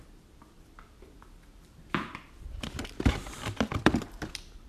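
Things knocking and clattering in a plastic storage drawer as it is handled, a run of sharp knocks and rattles starting about two seconds in, with a few faint clicks before.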